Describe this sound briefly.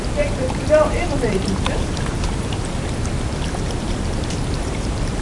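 Stone-ball garden fountain running: a faint, steady trickle of water.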